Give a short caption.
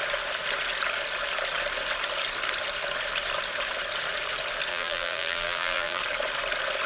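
Steady rain falling in woodland, an even, continuous hiss picked up by a trail camera's microphone.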